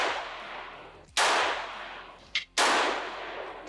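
AK-47-pattern rifle fired semi-automatically, one shot at a time: three loud shots about a second and a half apart, each followed by a long echo fading away.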